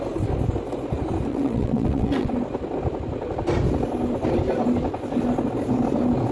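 Steady low background rumble and hum, with one sharp click a little over halfway through.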